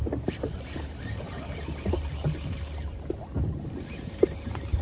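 Water lapping against a small boat's hull, with a low rumble of wind on the microphone and a few light knocks.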